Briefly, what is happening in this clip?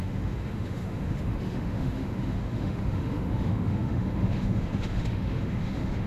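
Road and engine noise inside a small car's cabin while driving: a steady low rumble.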